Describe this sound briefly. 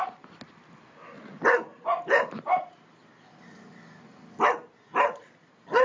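Cocker spaniel barking.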